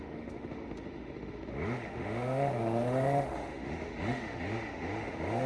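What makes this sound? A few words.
chainsaw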